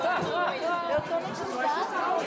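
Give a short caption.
Chatter of a crowd of people talking at once in a large hall, many overlapping voices with no single speaker standing out.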